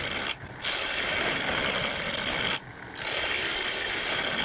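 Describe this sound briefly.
A gouge cutting the face of a padauk blank spinning on a wood lathe at about 1000 rpm: a loud, steady scraping cut, broken by a dozen or so short gaps as the tool comes off the wood.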